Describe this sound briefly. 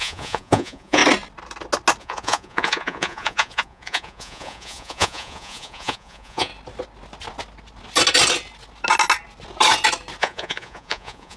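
Steel gas cylinder clanking against a stainless steel cart frame, the metal ringing on the first hits. Scattered knocks, clicks and clinks follow as torch and cable connectors are handled and plugged into the welding machine.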